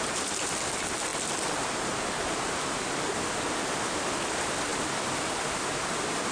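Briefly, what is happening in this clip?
Shallow stream running steadily over pebbles, with short bursts of splashing as a dog wades and paws through the water.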